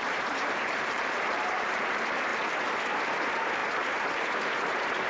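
Audience applauding, a steady unbroken clapping at an even level.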